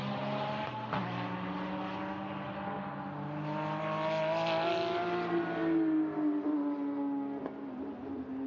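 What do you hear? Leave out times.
GT3 race car engines at full throttle on a circuit, the pitch climbing and dropping back with each gear change as cars accelerate past.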